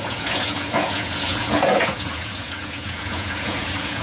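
Tap water running into a kitchen sink, with one louder short knock about two seconds in.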